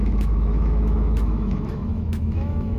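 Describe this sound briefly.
Interior of a bus pulling away slowly: a steady low engine and road rumble, with scattered sharp clicks and rattles.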